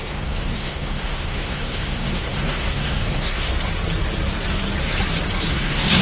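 Shower running: a steady hiss of water spray falling in a shower stall.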